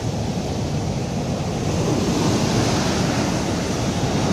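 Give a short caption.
Surf on a sandy beach.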